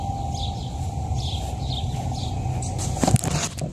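Small birds chirping in short repeated calls over steady outdoor ambience. Near the end come a few quick footsteps on grass and knocks of a hand grabbing the phone.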